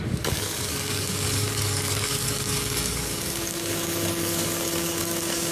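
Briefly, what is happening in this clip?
Stick arc welding on the seam of a rolled steel wheel-rim band: after a few clicks.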